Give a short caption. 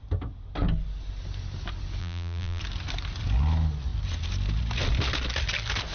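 Groceries being loaded into a vehicle's rear cargo area: plastic-wrapped packs of bottled water and bags rustle and crinkle as they are handled and set down, over a low outdoor rumble.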